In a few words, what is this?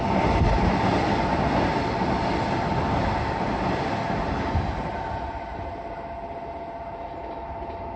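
train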